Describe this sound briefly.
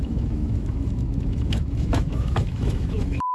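Škoda Octavia 1.9 TDI four-cylinder turbodiesel running while the car drives through deep snow, heard from inside the cabin. The engine drones low and steady under the rumble of the tyres in snow, with scattered knocks.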